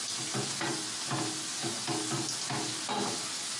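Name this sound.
frying pan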